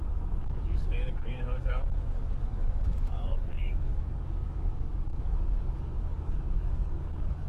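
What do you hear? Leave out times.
Steady, loud low rumble of road and wind noise heard from inside a car cruising at highway speed.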